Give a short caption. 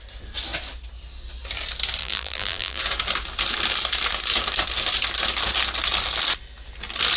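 Plastic cling film crinkling and rustling in irregular bursts with sharp crackles, as a large bread round lying on it is handled and grated cheese is spread over it by hand.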